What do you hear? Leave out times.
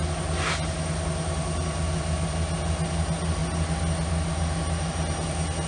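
Diesel locomotive engine of an EMD SD90MAC (SD9043MAC) running with a heavy, steady rumble as the coal train rolls slowly past.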